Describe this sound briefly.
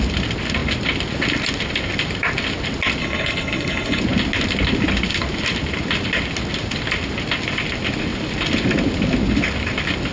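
Underwater ambience: a faint, irregular crackle of short clicks.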